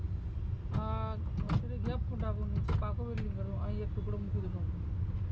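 Men's voices talking in short phrases over a steady low rumble.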